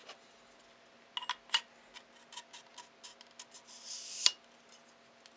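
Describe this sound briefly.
Hard clicks, taps and scrapes of ATI Talon forend parts being handled and the rear adapter fitted onto a tube by hand.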